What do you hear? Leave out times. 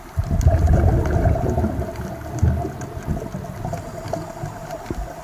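Scuba diver exhaling through a regulator underwater: bubbles rumble out in two long bursts.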